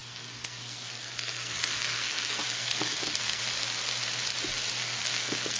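Hot cast-iron fajita skillet of chicken, peppers and onions sizzling hard. The sizzle grows louder about one and a half seconds in as the pan is set on its wooden board, with a few light knocks.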